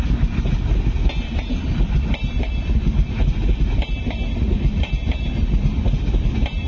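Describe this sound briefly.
Diesel-hauled express train pulling away: passenger coaches rolling past with wheels clacking over the rail joints, over the steady low rumble of the diesel locomotive engines.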